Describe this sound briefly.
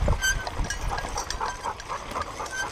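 Dog panting rapidly as it runs, heard close up from a camera harnessed to its back, over a low rumble of wind and the jostling mount.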